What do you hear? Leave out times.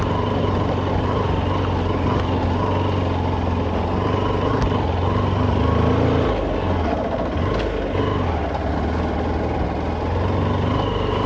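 Motorcycle engine running at a steady pace while riding over a rough, wet dirt track, with scattered clicks and knocks from the bumps.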